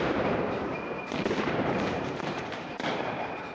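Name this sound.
explosion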